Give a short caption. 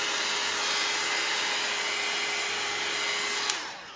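Small handheld electric hot-air blower running, used over alcohol ink on paper.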